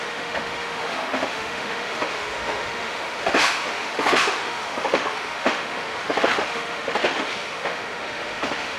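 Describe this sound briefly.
Passenger coaches of a steam excursion train rolling slowly past, their wheels clicking over the rail joints, often in quick pairs as each truck crosses, over a steady rolling rumble. A thin wheel squeal comes and goes.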